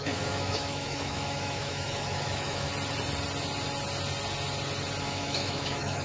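Steady machine din of a running Reimelt/Kemper Berliner doughnut frying line: motors and conveyors with a low hum underneath and an even hiss over it. A short hiss near the start.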